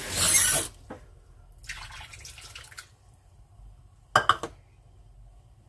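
Water running in a steady stream that cuts off about half a second in, then a fainter trickle as it is poured from a measuring cup over frozen baby carrots in a ceramic dish. A couple of light knocks follow about four seconds in.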